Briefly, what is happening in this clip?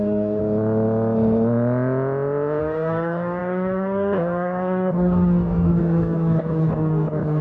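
Yamaha MT-09's three-cylinder engine through a Yoshimura R55 slip-on exhaust, on the move: steady cruising revs with a few sudden changes in pitch.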